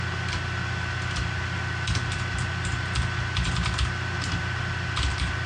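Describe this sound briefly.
Typing on a computer keyboard: quick keystroke clicks in irregular bursts, over a steady low hum and a faint high steady tone.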